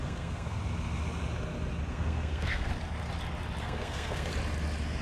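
Wind buffeting the microphone as a steady low rumble, with a single short click about two and a half seconds in.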